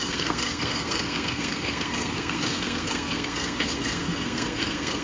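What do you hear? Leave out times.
Brown tabby-and-white domestic cat purring steadily, close to the microphone.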